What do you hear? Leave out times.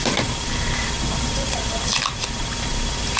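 Black duct tape being pulled off the roll and torn into strips: about seven short rips and crackles.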